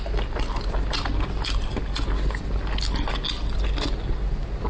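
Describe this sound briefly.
Close-miked eating sounds of a person chewing beef and kimchi: a quick run of wet mouth clicks and smacks.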